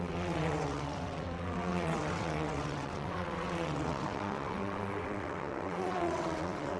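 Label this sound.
car engine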